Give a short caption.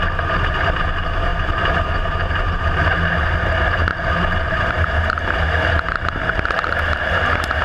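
IMCA Modified dirt-track race car's V8 engine running steadily under load, heard from inside the open cockpit.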